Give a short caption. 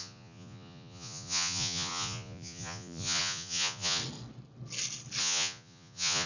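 Clear plastic packaging crinkling and rustling as it is handled and pulled open, in irregular bursts of crackle.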